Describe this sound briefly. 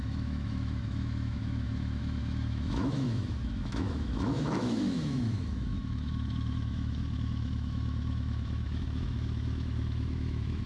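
Yamaha Raptor quad's swapped-in Yamaha R1 inline-four motorcycle engine idling steadily.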